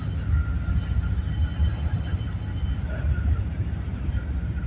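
Freight train of autorack cars rolling past close by: a steady rumble of wheels and cars on the rails.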